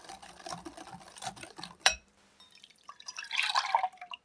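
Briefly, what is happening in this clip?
Wire balloon whisk beating egg yolks and sugar in a glass bowl, in several bursts of rapid, wet, scratchy whisking with short pauses between. There are a few sharp taps in the gaps, and flour is whisked into the mixture later on.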